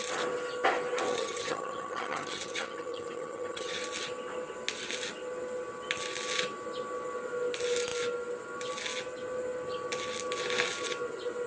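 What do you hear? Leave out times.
Electric arc welding with a portable inverter welder: the arc crackles and sizzles in irregular spurts as the weld is laid, over a steady whine from the welding machine.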